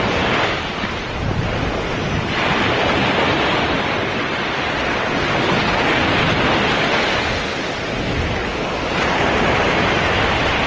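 Surf breaking and washing up a sandy beach, swelling and easing several times, with wind buffeting the microphone.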